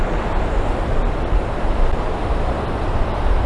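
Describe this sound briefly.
Ocean surf washing onto a sandy beach, swelling a few times, with wind buffeting the microphone as a steady low rumble.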